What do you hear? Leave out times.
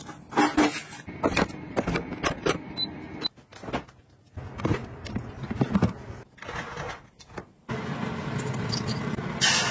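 Kitchen handling sounds: a quick run of clicks and knocks from trays and containers being moved.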